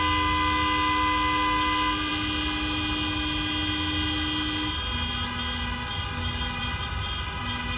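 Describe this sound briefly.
Several car horns sounding at once in long held blasts over road traffic.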